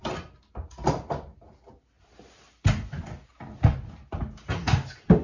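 An irregular run of knocks and clunks from hand-handling parts and bumping them against a wooden board wall, some louder than others, with no motor or tool running.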